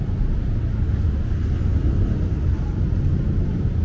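Steady city street noise: a low rumble of traffic mixed with the hiss of rain.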